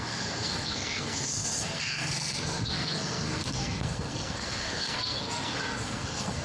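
Fingertips and fingernails rubbing and scratching through a boy's short hair, with faint scattered clicks of nails picking at strands while searching for nits.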